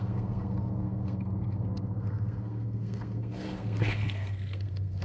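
Steady hum of a bass boat's bow-mounted electric trolling motor running, with a brief rustle about three and a half seconds in.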